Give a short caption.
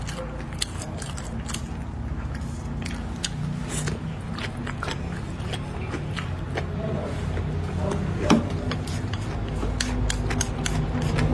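Eating sounds: wooden chopsticks clicking and scraping on a plate, with chewing and lip smacks. These are many short, sharp clicks over a steady low hum.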